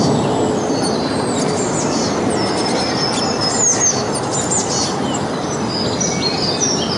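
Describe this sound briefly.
Several small songbirds chirping and singing in quick, high, overlapping calls and trills, over steady low background noise.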